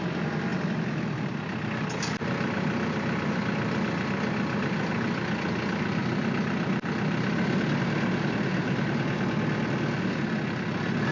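Engine idling steadily, with a slight change in its low tone near the end.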